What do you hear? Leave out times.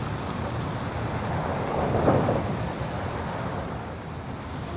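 Steady city street traffic noise.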